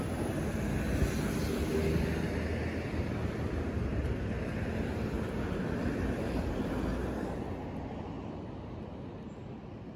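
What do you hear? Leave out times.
A passing vehicle.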